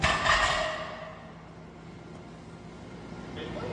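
A heavily loaded barbell set down on the gym floor: one loud clank of the iron plates, which ring and fade over about a second.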